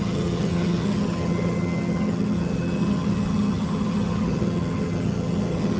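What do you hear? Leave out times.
Heavy farm machine's diesel engine running steadily with a constant drone.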